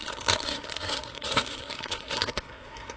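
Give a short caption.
Rustling and scattered plastic clicks and knocks of hands handling a cigarette-lighter phone charger adapter and plugging it into a 12-volt dash outlet.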